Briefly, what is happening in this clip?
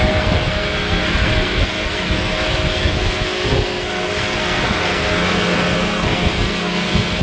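Outboard motor of a river longboat running at a steady cruising speed, with water rushing past the hull and wind buffeting the microphone.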